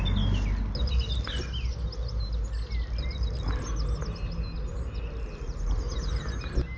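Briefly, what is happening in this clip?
Several small birds chirping and singing over a low steady rumble.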